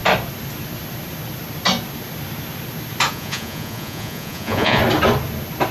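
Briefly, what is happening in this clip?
Dishes, containers and utensils clattering as they are handled and set down on a kitchen counter and stovetop.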